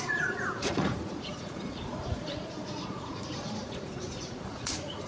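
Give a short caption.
Stems of a bird's eye chili plant being snapped off during pruning.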